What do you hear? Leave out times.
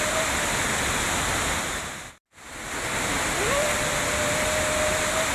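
River rushing steadily.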